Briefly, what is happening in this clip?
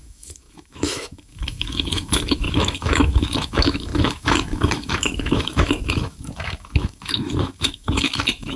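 Close-miked chewing of spicy braised abalone and rice, a dense run of wet, irregular mouth clicks and bites.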